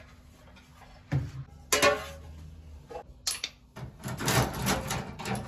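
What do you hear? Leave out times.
Household objects being handled: a run of separate knocks and clatter.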